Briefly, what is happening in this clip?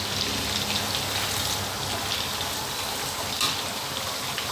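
Isan sausages deep-frying in a wok of hot oil: a steady sizzle.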